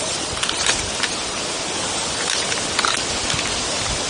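A few faint snips and crunches as a masutake (chicken-of-the-woods) shelf mushroom is cut by hand, the sharpest about two and a half seconds in, over a quiet hiss.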